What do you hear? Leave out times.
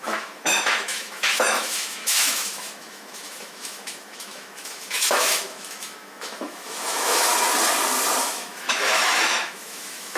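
Kitchen dishes and cutlery clattering.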